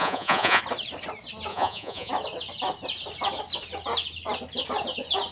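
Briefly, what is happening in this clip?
Chickens.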